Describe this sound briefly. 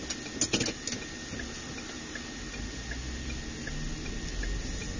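Road noise inside a moving car.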